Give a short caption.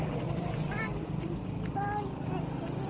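Steady engine hum of motor vehicles by the road.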